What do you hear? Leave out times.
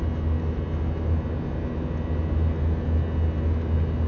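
Steady cabin noise of a jet airliner in flight, heard inside the cabin: a loud, deep drone of engines and airflow.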